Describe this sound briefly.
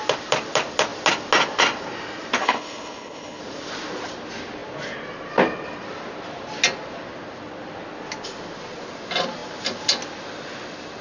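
Cobbler's hammer tapping a shoe held on an iron last.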